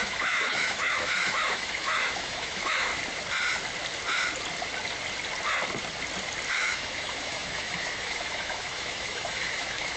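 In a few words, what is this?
animal calls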